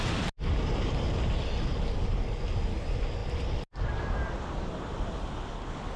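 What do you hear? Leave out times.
Wind and heavy rain rushing over the microphone of a camera on a moving bicycle.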